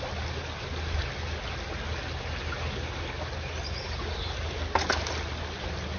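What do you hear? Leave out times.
Small rocky creek running, a steady trickling wash over a low steady rumble.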